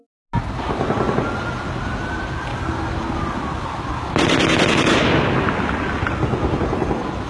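Phone recording of a rapid burst of automatic gunfire, about a dozen shots in under a second, starting about halfway through and standing out loudly over street noise and a siren's wail.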